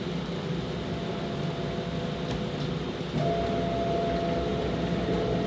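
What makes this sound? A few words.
stepper motor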